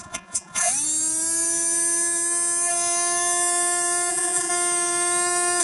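Small motor of a portable USB-rechargeable blender, running with its jar empty. After a few light clicks of its button, it spins up quickly to a steady whine, runs for about five seconds, then winds down with its pitch falling.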